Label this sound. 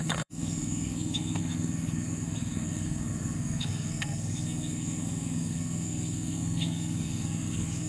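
insects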